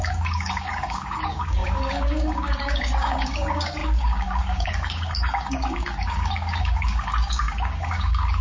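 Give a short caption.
Running water, a steady rushing and splashing with faint gurgles, like a flowing stream.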